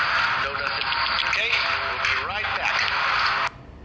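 Indistinct man's speech over a steady hiss, played back through a small device speaker, cutting off suddenly near the end.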